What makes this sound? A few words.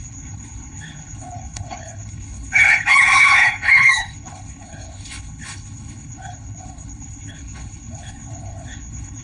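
bird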